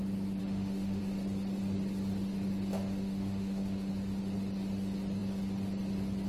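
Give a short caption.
Steady electrical hum of a running household appliance.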